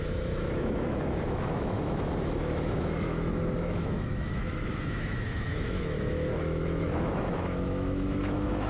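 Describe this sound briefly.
Motorcycle engine running on the move, its pitch rising and falling several times with the throttle and gear changes, over a steady rush of wind and road noise.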